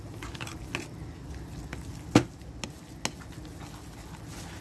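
A few light taps, then one sharp click a bit over two seconds in and two fainter clicks soon after, over a steady low background hum.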